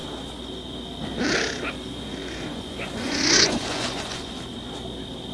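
Striped skunk foraging with its nose to the ground, making two short snuffling sounds about one and a half and three and a half seconds in; the second is louder. Under them runs a steady high-pitched insect chorus.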